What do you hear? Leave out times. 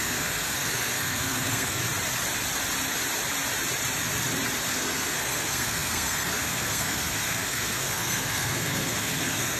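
Ayahiro Falls, a narrow mountain waterfall, pouring steadily into the pool at its foot.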